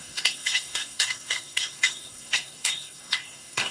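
Metal utensil tapping sharply against a wok, about three clicks a second with a metallic ring, as minced garlic is knocked off into the pan. Near the end, frying sizzle rises as the garlic hits the hot melted butter.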